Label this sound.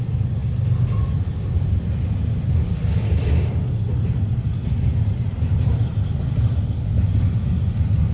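freight train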